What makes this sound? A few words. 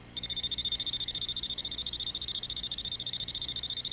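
voltage tester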